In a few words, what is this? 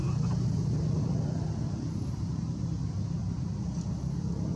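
traffic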